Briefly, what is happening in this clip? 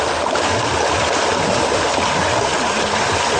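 Water rushing along a narrow concrete channel and spilling over a small step, a steady rush with light gurgling.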